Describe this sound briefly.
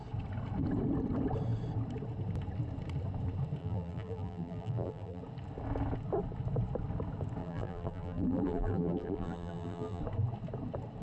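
Scuba regulator breathing recorded underwater.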